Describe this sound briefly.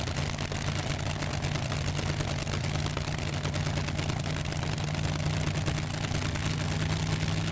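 Supercharged, nitro-burning front-engine dragster engines idling at a cacklefest: a loud, steady, crackling idle over a deep drone.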